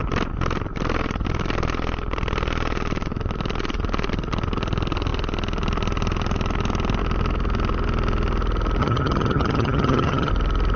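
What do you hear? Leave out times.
Diamond DA20-C1's Continental IO-240 four-cylinder engine at full takeoff power, heard inside the cockpit as a steady drone over a low rumble.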